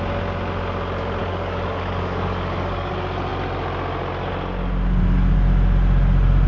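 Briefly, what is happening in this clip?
Compact tractor engine running steadily as it drags a rear box blade through dirt along a drainage ditch.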